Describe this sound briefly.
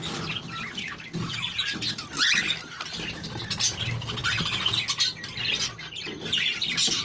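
A flock of caged parrots chirping and squawking, many short high calls overlapping without pause.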